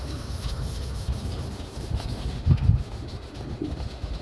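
Sanding a car body panel: a steady scrubbing, with two dull knocks about two and a half seconds in.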